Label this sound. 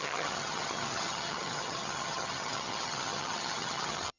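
audience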